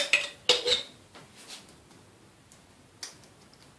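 A spoon clinking against a dish while sauce is spread: two or three sharp ringing clinks in the first second, then a few faint light taps.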